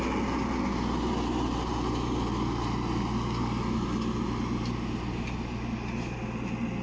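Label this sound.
telehandler engine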